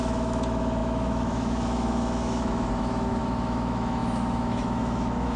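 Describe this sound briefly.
Engine of a compact construction machine running steadily at constant speed, with no revving.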